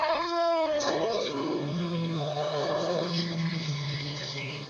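African elephant calling: one trumpet-like call that rises then falls in pitch over about a second and a half, followed by a lower, longer call.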